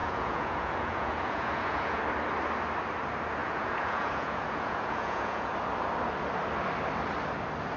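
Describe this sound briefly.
Twin-engine jet airliner on final approach.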